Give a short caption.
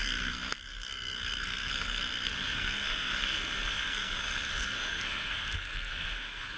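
Motocross bike engine ahead revving up and down as it tows a skier on a rope over snow, heard from the skier's end, over a steady rush of wind.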